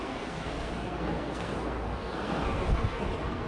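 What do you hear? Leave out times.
Sea surf washing onto a sandy beach, swelling and easing, with wind rumbling on the microphone.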